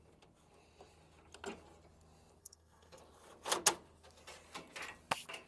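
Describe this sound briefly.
Metal clanks, knocks and rattles from a package heat pump's sheet-metal access panels and fasteners being handled.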